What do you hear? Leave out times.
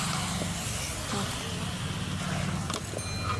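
Raw chicken pieces being stirred into onion-tomato masala in a metal pot with a slotted metal spoon, sizzling, with a few sharp clinks of the spoon against the pot over a low steady hum.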